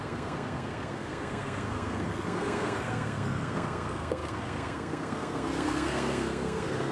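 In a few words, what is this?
traffic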